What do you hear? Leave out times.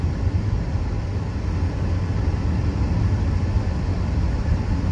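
Steady cabin noise of a Mazda CX-30 cruising at about 50 mph: a low engine and road rumble, with the engine held near 3,000 rpm in sport mode.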